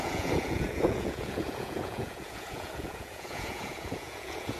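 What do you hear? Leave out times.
Small ocean waves breaking and washing up a sandy beach, the surf noise swelling and easing as each wave comes in, with wind rumbling on the microphone.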